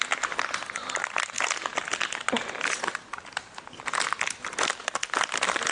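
Biscuit packet wrapper crinkling and crackling as it is opened and handled by hand.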